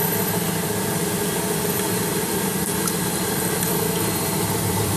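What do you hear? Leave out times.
Helicopter engine and rotors running steadily, heard from inside the cabin as a constant low drone.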